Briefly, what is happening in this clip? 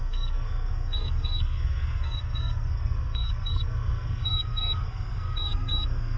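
DJI Mavic Mini remote controller beeping during return-to-home.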